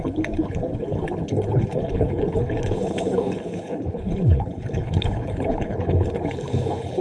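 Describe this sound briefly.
Underwater sound of a scuba diver breathing through a regulator.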